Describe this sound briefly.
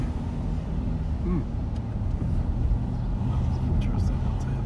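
Car engine and road noise heard from inside the cabin while driving.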